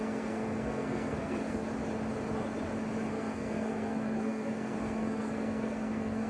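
Steady mechanical drone with a constant low hum and a fainter higher hum above it, unchanging throughout.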